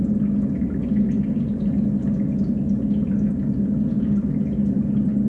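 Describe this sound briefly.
Water circulating and bubbling through a multi-tier aquarium rack, a steady rushing with a constant low hum and faint scattered drips.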